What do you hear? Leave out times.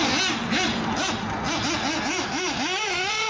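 Kyosho MP10 1/8-scale nitro buggy's small engine revving up and down over and over as the buggy is driven, its pitch rising and falling quickly.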